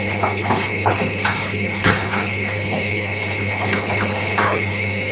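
A wire whisk stirring melting cheese into sauce in a saucepan, with a handful of light clicks and taps of the whisk against the pan, the loudest a little before two seconds in. A steady low hum runs underneath.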